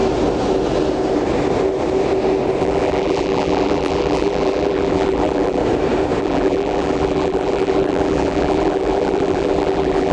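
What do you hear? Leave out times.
Fertagus double-deck electric suburban train running at speed, heard from inside the passenger cabin: steady loud rumble of wheels on rail with a constant low hum, while crossing a steel truss bridge.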